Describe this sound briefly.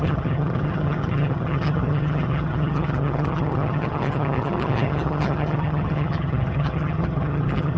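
Motorbike engine running steadily at cruising speed under the hiss of heavy rain and tyres on a wet road, with many raindrops ticking against the camera.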